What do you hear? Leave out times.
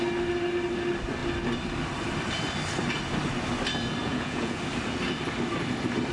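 Steam train running, a steady continuous rumble with long steady tones that come and go several times.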